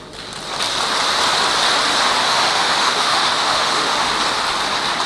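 Large audience clapping in an auditorium: applause that builds up over about the first second and then holds steady.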